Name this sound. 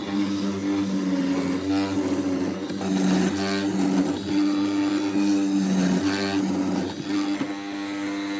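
mortiser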